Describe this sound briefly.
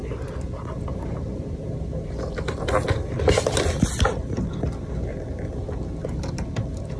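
Handling noise around a plastic insect box: scattered light clicks and knocks.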